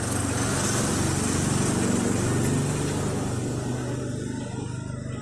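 A motor vehicle passing by: an engine hum and its noise swell to a peak about one and a half seconds in, then fade away.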